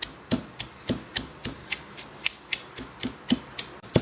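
Hand-operated food chopper being worked over and over, its mechanism and blades clicking and knocking about three or four times a second as they chop cumin seeds, green chillies, garlic and coconut into a masala.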